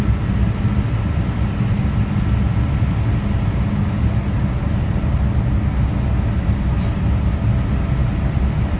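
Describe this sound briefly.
Cabin noise of a Boeing 787-8 in flight: its GE GEnx-1B turbofans and the airflow past the fuselage, heard from inside as a steady low rumble with a constant hum.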